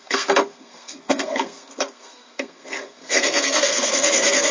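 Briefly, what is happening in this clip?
Diamond whetstone on a Ruixin Pro RX 008 guided sharpener scraping steadily back and forth along a steak knife's steel edge.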